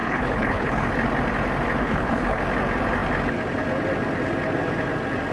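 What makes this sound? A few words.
truck engine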